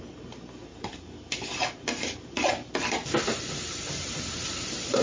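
Chopped onion tipped into hot oil in a stainless steel pot, with a few short knocks against the pot, then the oil begins to sizzle a little past halfway, growing louder near the end.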